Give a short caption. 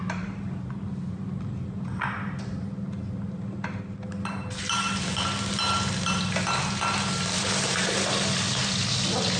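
Chopped chicken and garlic frying in oil in a wok, stirred with a metal spatula that scrapes the pan.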